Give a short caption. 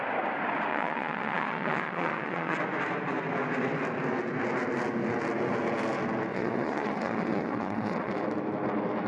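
Four F/A-18 Hornet jets flying overhead in tight formation.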